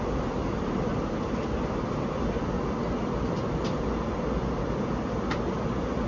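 Steady in-flight cabin noise of an Airbus A380: an even rushing hum of airflow and engines. Two faint ticks come about three and a half and five seconds in.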